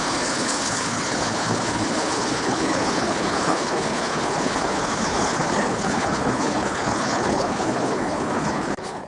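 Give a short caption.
Road traffic on a busy city street, cars driving past close by in a steady wash of engine and tyre noise.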